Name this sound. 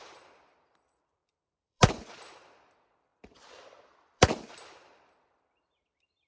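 pistol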